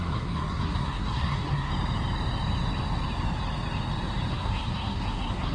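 Tropical wetland dawn chorus: a steady high buzz with many quick, short chirps from small animals scattered throughout, busier in the second half, over a low steady rumble.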